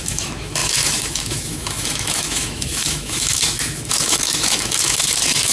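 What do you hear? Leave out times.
Small plastic seasoning packets rustling and crinkling in short irregular bursts as seaweed flakes and sesame seeds are shaken out of them.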